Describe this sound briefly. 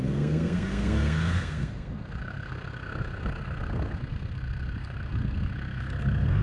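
Land Rover Discovery 2 TD5's five-cylinder turbodiesel engine revving through mud.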